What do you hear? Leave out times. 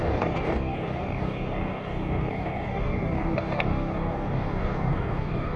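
Motor scooter engine running steadily while riding, with road and wind noise.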